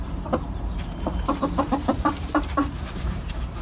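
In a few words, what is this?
rooster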